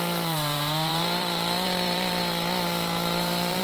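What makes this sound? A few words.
chainsaw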